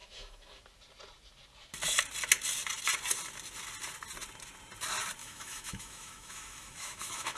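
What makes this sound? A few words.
cardboard box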